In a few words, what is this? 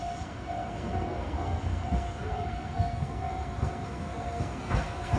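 crossing bell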